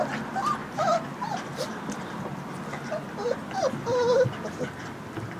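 Four-week-old puppies whimpering and squeaking: many short, high, wavering calls from several pups, scattered through, one a little longer about four seconds in.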